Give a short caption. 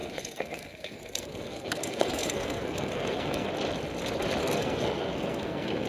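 Downhill mountain bike descending a loose, rocky dirt trail.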